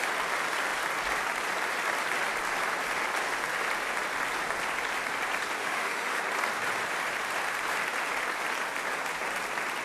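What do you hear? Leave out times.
Large audience applauding steadily.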